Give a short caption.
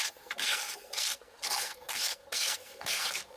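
Steel hoe scraping and dumping wet cement mortar onto a stone wall.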